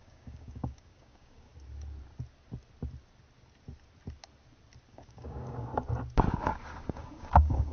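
Underwater noise picked up by a diving camera: scattered sharp clicks and knocks over a low rumble, turning into louder rushing water noise with heavy low thumps and knocks from about five and a half seconds in.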